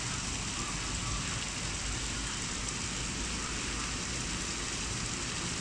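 Heavy rain pouring steadily: an even, unbroken hiss of a downpour, with a low steady rumble underneath.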